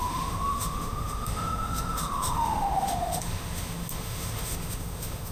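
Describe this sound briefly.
Barber's hair-cutting scissors snipping hair close to the microphone: many quick, crisp snips in irregular runs.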